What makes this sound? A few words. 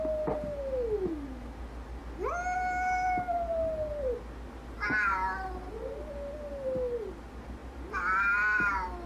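cat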